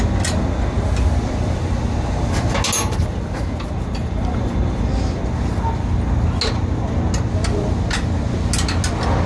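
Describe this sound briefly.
Light metallic clicks of a spanner working a nut on an AirMan compressor's engine-speed adjustment, irregular and scattered.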